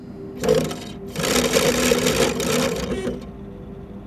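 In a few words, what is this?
DVD player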